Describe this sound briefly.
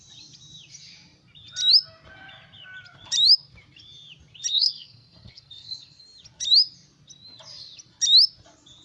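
Kolibri ninja sunbird singing.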